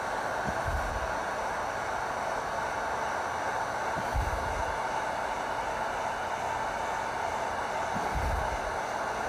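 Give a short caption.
Electric heat gun running steadily, blowing hot air over black paint protection film to heal its light scratches.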